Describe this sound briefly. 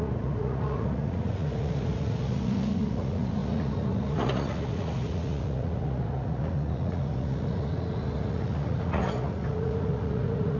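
Amphibious excavator's diesel engine running steadily under load, with a high whine that fades out and comes back and a handful of sharp knocks from the machine.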